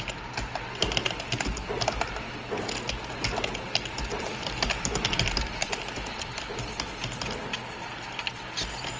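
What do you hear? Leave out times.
Irregular small clicks and rattles of a screwdriver working the screws of a BMW F10 central plastic air-vent assembly, with the plastic housing being handled.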